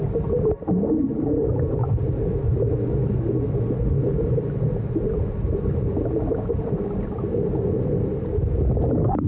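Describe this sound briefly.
Steady, loud, low-pitched water noise picked up by an underwater camera.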